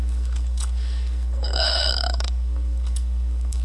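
Steady low hum with a few faint mouse clicks. About one and a half seconds in, a short throaty vocal sound from a person, just under a second long.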